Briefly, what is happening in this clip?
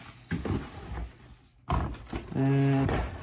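Clear plastic packaging rustling as corrugated-plastic goose silhouette decoys are unpacked and handled.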